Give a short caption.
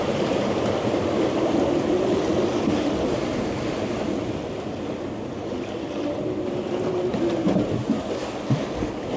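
Seawater rushing and splashing along a sailboat's hull under sail, with wind noise.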